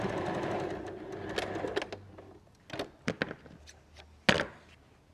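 Janome electric sewing machine stitching a short seam across a box corner of a bag lining for about two and a half seconds, then stopping. A few clicks and rustles follow as the fabric is handled, with one sharp knock about four seconds in.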